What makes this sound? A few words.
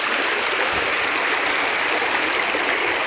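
creek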